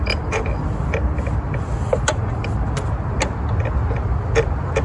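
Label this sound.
wrench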